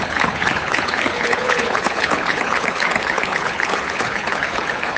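Audience applauding: a dense patter of many hands clapping, easing off slightly near the end.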